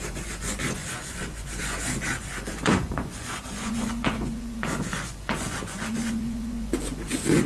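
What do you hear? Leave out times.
Chalk writing on a blackboard: a run of short scratching strokes and light taps as words are written.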